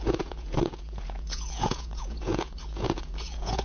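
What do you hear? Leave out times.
Brittle frozen ice being bitten and chewed close to a clip-on microphone.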